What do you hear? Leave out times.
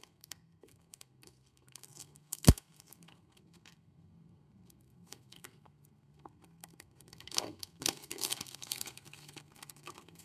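A plastic surprise egg being unwrapped and opened by hand: tearing and crinkling of its plastic wrapping and folded paper insert.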